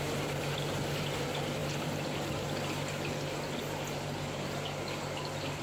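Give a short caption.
Water trickling and gurgling against the bow of a horse-drawn canal narrowboat as it is towed slowly along, a steady wash with small splashes and a low steady hum underneath.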